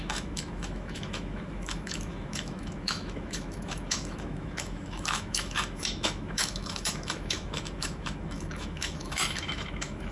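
A person chewing seafood papaya salad close to the microphone: irregular crunchy clicks, several a second, over a faint steady low hum.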